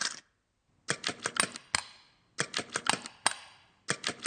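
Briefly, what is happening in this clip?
A hen clucking in quick repeated pulses.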